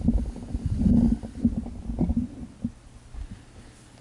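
Handling noise at a wooden lectern: a run of low, muffled thumps and bumps as a book is moved about, loudest about a second in and dying away after about three seconds.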